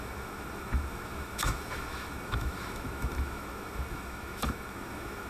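Sparse computer keyboard keystrokes, with two sharp clicks about three seconds apart and a few fainter ticks, over a low steady background hum.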